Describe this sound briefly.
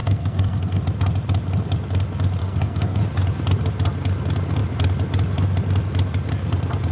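Engine idling steadily, a constant low hum with many small ticks over it.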